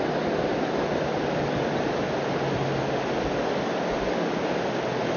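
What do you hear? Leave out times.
River water rushing steadily over a shallow, stony riffle.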